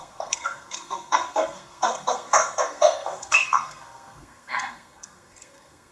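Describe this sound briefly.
African grey parrot vocalising.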